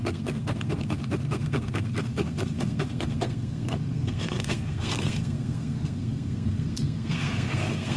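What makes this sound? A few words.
felting needle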